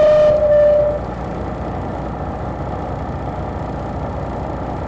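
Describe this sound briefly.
Detroit Diesel Series 60 diesel engine of an MCI D4000 coach, heard from the rear of the bus.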